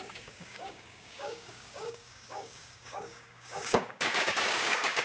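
Consumer firework ball filled with black powder and firecrackers: its fuse sputters while a dog barks repeatedly, then a sharp crack about three and a half seconds in as it ignites, followed by a loud hissing gush of sparks that cuts off suddenly after more than a second.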